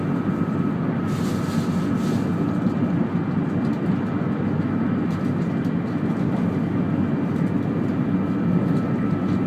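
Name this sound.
train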